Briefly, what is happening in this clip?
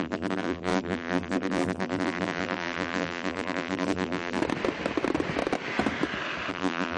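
Fireworks grand finale: a dense, unbroken barrage of shell bursts and crackling with no pauses.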